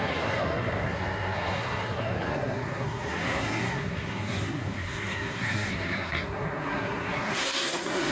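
Drift cars' engines running and revving, their pitch rising and falling. Near the end, loud tyre squeal starts as a car begins to drift.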